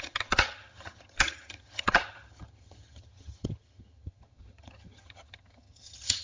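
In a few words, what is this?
packaging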